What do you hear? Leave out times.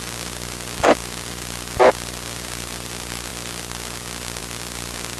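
Amateur radio receiver hiss with a steady low hum on an open, unmodulated channel.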